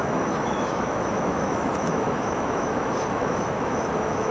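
Steady high-pitched insect chirring over a steady, broad rushing noise.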